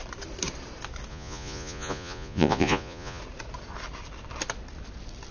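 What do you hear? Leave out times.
Paper scraps and craft ephemera being handled and sorted on a tabletop: soft rustling and crinkling with scattered small taps and clicks.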